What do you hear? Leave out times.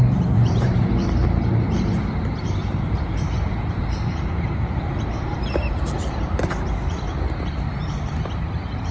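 Outdoor ambience with birds chirping over a low background rumble.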